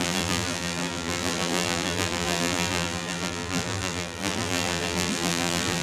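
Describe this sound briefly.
Freight train tank cars and covered hoppers rolling past close by, steel wheels clicking over the rail joints of the crossing diamonds.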